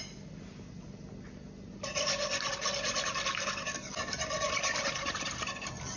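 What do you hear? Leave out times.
Spatula stirring liquid into a hot butter-and-flour roux in a pan.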